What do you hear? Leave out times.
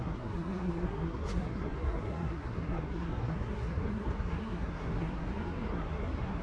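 Cabin sound of a moving electric suburban train: steady rumble of wheels on the rails and carriage noise.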